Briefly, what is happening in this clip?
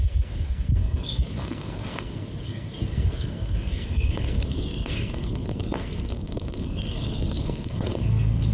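Small birds chirping and calling outdoors.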